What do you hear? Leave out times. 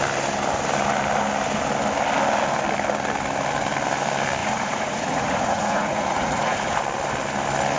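Firefighting helicopter hovering low over water, its rotor and turbine engine running steadily at a constant loud level while it refills its tank through a hanging snorkel hose.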